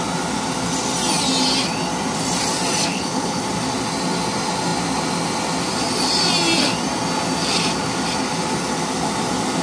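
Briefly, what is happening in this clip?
Handheld rotary tool running at steady speed with a carving burr grinding into a block of hard cedar. A steady motor whine sits under the cutting noise, which swells each time the burr bites into the wood.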